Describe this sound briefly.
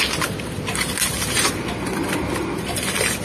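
Thick slime being kneaded and squeezed by hand, giving sticky crackling with sharp pops and clicks at irregular intervals.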